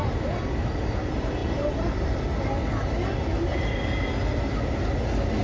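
WAG-12B electric freight locomotive and its goods train approaching slowly, a steady low rumble from the wheels on the rails.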